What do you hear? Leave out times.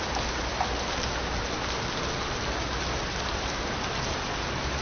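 Light rain falling steadily.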